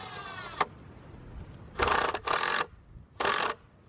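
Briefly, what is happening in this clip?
Pneumatic framing nailer firing nails into pressure-treated lumber, about seven sharp separate shots spaced irregularly, with duller noises between them.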